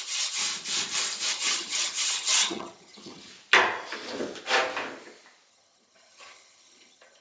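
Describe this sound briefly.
Copper pipe end of a finned baseboard heater element being scrubbed by hand: dry rasping rub strokes in several short bursts.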